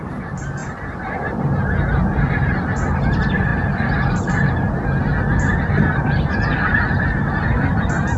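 A skein of wild geese calling, many faint overlapping honks blending into a continuous chatter.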